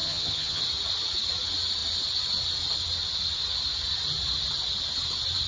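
A steady, unbroken high-pitched drone of insects such as crickets or cicadas, with a low rumble underneath.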